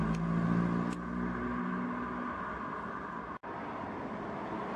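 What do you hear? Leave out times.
Performance car engines and exhausts in a run of short clips, among them a Ford Focus RS, each car revving and accelerating away. The engine note climbs in pitch as the revs rise, with abrupt cuts between clips.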